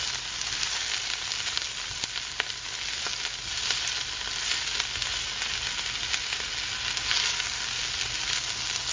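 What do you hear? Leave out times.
Mixed vegetables sizzling in a hot wok as they are stir-fried, the spatula turning and scraping them through the pan.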